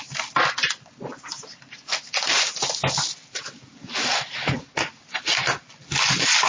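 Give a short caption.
Cardboard hobby box of trading cards being torn open by hand and its wrapped card packs pulled out and stacked. It is an irregular run of rustling, crinkling and tearing noises.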